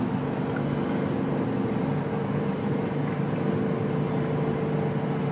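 Steady road noise and engine hum inside a moving car's cabin, cruising on an asphalt highway.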